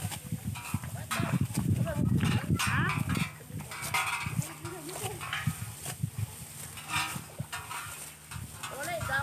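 Indistinct voices of several people talking as they harvest rice by hand, over the rustle and cutting of dry rice stalks. The voices are busiest and loudest a second or two in.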